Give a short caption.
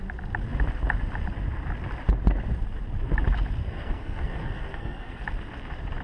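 Wind rushing over the microphone with the rumble and rattle of a mountain bike descending a rough dirt trail at speed, full of small clicks and knocks from the bike over roots and rocks.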